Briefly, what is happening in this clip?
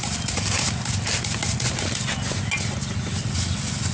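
Clear plastic bag crinkling and a cleaver pressing and tapping on a wooden chopping board as a banana is flattened inside the plastic.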